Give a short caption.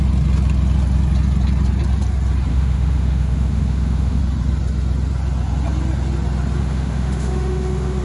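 1976 Chevrolet K5 Blazer's engine idling steadily.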